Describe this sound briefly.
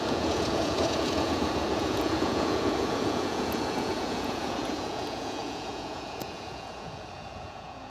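Indian Railways WAG-9 electric locomotive and its rake of passenger coaches passing close at speed, wheels running on the track.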